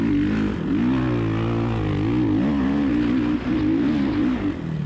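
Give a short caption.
Dirt bike engine run hard around a motocross track, its pitch repeatedly climbing as the throttle is opened and falling back as it is shut off.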